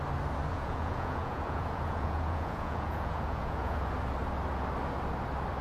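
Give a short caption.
NJ Transit electric locomotive approaching and drawing into the station, a steady rumble of rail noise throughout.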